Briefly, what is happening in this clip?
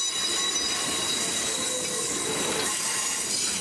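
Passenger coaches of a diesel-hauled excursion train rolling past close by, loud and steady, their steel wheels squealing in high, shifting whistles as they take a curve, with scattered clicks from the wheels over the rail.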